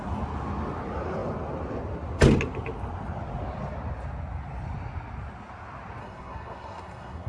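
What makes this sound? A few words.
car liftgate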